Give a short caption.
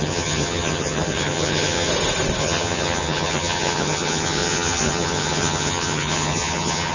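Turboprop engine of an Air Tractor fire-fighting aircraft idling steadily while it is refuelled, with a constant high turbine whine over a low hum.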